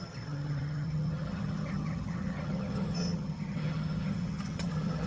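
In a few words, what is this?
diesel engine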